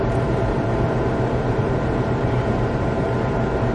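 Room tone: a low, steady hiss with a faint hum under it, with no distinct sound from the lash curling and mascara.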